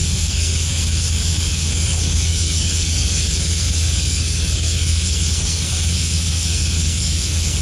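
Steady outdoor background noise: a low rumble with a steady hiss over it, with no distinct events.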